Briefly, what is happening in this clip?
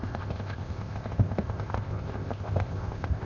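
Light rain still falling after a storm, a steady hiss with scattered sharp ticks of single drops landing close by, over a low rumble.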